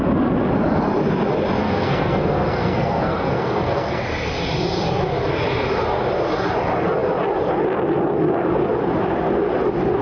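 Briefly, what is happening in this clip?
Boeing F-15QA fighter's twin General Electric F110 turbofan engines running loud and continuous during a flying display.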